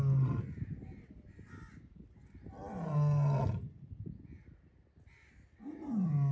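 A lioness calling: three deep calls about three seconds apart, each about a second long, sliding down in pitch and then holding low.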